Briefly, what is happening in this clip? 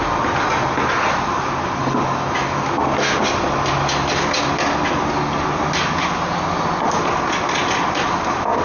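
Metal palette knives clicking and scraping against each other and the palette as acrylic paint is picked up and mixed, in scattered clusters of sharp clinks. A low, steady droning hum runs underneath.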